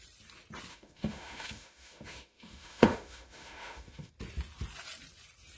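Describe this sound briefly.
Gloved hands squeezing and kneading raw ground meat mixture in a ceramic bowl: irregular wet squishing and the crinkle of the disposable plastic gloves, with scattered sharp knocks throughout.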